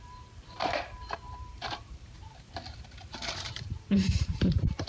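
Clear plastic container and plastic tiaras being handled: scattered clicks and rustles, then a cluster of knocks near the end.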